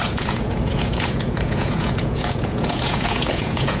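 Foil wrapper of a Panini Diamond Kings baseball card pack crinkling as it is handled and opened, a steady run of quick crackles.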